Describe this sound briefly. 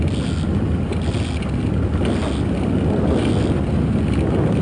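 Steady low running noise of a small aluminium boat under way at trolling speed, its small outboard motor running with wind buffeting the microphone.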